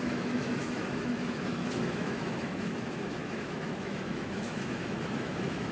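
Freight train of tank wagons rolling slowly past, a steady rumble and hum from the wheels and cars, with a few brief high-pitched clicks.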